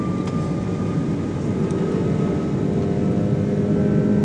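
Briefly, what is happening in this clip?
Airbus A330 jet engines spooling up to takeoff thrust, heard from inside the cabin during the takeoff roll.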